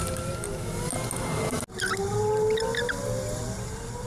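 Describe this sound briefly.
Eating with a metal fork and spoon.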